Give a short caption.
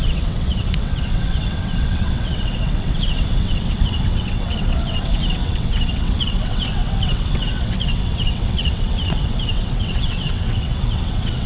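Outdoor nature ambience: insects trilling steadily in repeated pulses.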